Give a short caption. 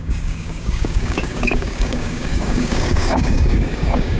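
Wind rushing over the action-camera microphone, mixed with mountain bike tyres rolling over dry, sandy dirt during a descent.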